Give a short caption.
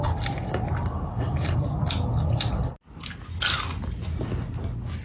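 A child biting and chewing crunchy fried dumplings.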